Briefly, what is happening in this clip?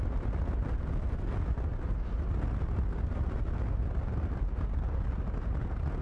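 Steady wind rumble on the microphone over a riding scooter's engine and road noise, with no change throughout.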